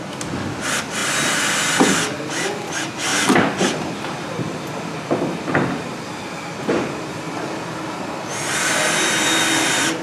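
Cordless drill driving screws through a plastic outlet box into a wooden stud, running in two short spells, one about half a second in and another near the end. Short knocks and clicks of handling come between the two spells.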